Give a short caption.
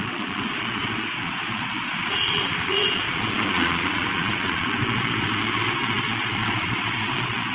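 Steady, loud mechanical noise of running machinery.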